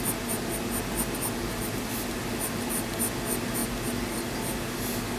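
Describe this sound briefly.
Pencil sketching on paper: faint scratching in short, quick strokes that come in runs.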